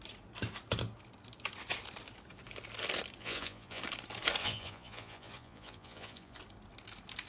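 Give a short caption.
Clear plastic blister packaging and a plastic bag of rubber tyres crinkling as they are handled, with sharp clicks and taps of small plastic model parts.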